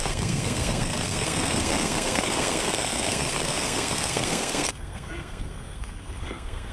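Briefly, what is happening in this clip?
A run of outdoor city ambience recordings cut together, with people's voices in the background.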